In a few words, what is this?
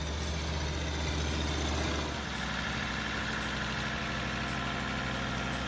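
tractor engine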